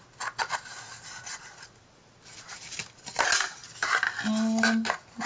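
Thin wooden kit pieces clicking and knocking against each other as they are handled and pushed into their slots, with light wood-on-wood scraping between the knocks.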